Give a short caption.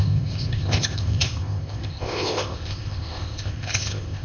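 Eating sounds at a meal: utensils clinking against bowls and a few sharp clicks and short scrapes spread through, over a steady low hum.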